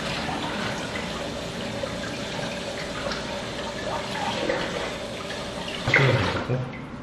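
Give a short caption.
Kitchen tap running steadily into the sink.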